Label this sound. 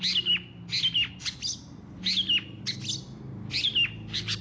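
shrike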